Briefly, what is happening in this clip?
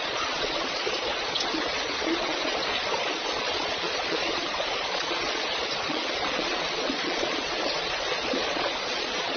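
Shallow stream flowing and trickling over rocks, a steady rush of water, with a few faint clicks now and then.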